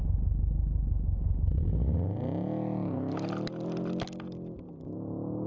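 Subaru Impreza's flat-four engine rumbling at the exhaust, then revving hard about two seconds in as the car launches away on gravel. A spray of gravel clatters against the microphone between about three and four and a half seconds.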